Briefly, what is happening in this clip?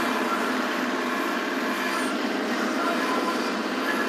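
Kubota compact tractor's diesel engine running steadily as the tractor manoeuvres and turns with a grading scraper on the back, heard from a distance.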